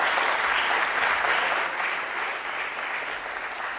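Audience applauding, the clapping holding steady and then dying down over the last couple of seconds.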